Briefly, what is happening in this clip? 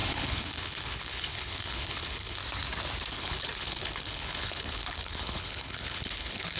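Small fire of birch bark, wood shavings and thin twigs crackling with scattered sharp pops as it just catches in damp tinder.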